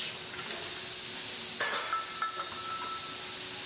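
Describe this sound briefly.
Factory machine noise from stamping the markings into an aluminium scuba cylinder's neck.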